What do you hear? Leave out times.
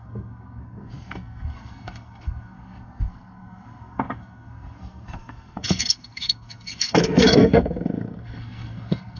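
Small clicks and taps of hands working on gas pipe fittings.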